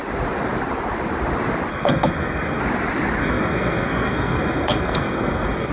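Sharp plastic clicks from trim clips being worked loose on a Mazda MX-5's rear interior panel: two quick clicks about one and a half seconds in and a louder single click about four and a half seconds in, over steady low background noise.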